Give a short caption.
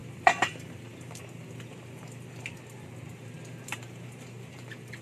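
Stainless steel ladle clinking against a metal cooking pot while stirring boiling pork broth.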